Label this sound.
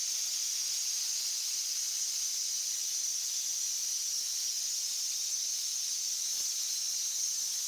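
plasma cutter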